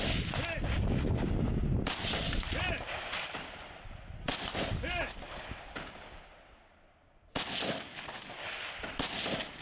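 Five rifle shots fired at a deliberate pace, two to three seconds apart, each sharp crack followed by a long echo.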